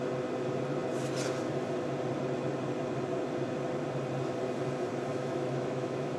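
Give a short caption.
Steady whirring hum of bench test equipment's cooling fans and mains hum, unchanging throughout, with a few faint ticks.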